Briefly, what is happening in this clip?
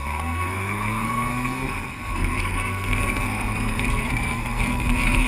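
Motorcycle engine pulling away.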